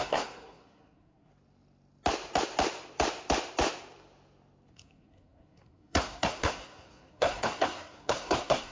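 Canik Rival 9mm pistol fired in fast strings, shots a quarter-second or so apart. There are four strings in all, with pauses of a second or two between them. The first string ends about half a second in, the next two bring about six shots and then four, and the last and longest, about ten shots, ends just before the close.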